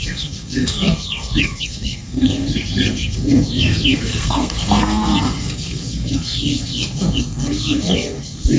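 Free-range chickens clucking softly as they forage, with one longer call about five seconds in. Many short, high, falling chirps from birds repeat throughout.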